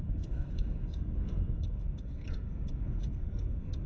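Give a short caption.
Strong wind buffeting a stopped car, heard from inside the cabin as a steady low rumble.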